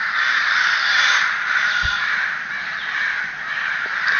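A flock of crows cawing together from their rookery, many calls overlapping into a steady chorus.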